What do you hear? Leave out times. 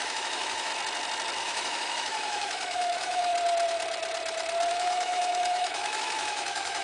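Toyota 9060 electric sewing machine running, sewing rows of decorative stitches.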